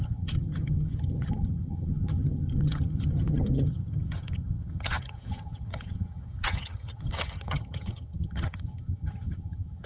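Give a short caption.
Footsteps on a stony, gravelly mountain path, many irregular scuffs and clicks of shoes on loose rock, over a low rumble of wind on the microphone.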